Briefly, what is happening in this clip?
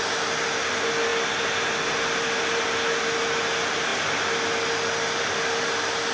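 CNC router spindle running steadily as its bit carves lettering into a white-faced board, with dust extraction drawing through the hose at the spindle. The sound is an even hiss with a steady whining tone over it.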